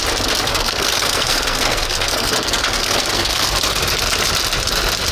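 Hail and heavy rain pelting a car's roof and windshield, heard from inside the cabin as a dense, loud, steady rattle of countless small hits over a low road rumble.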